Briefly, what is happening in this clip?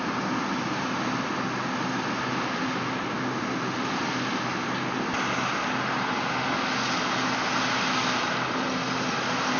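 John Deere 1075 combine harvester's diesel engine running steadily under load while it cuts and threshes wheat, its hum mixed with the dense rush of the machine at work.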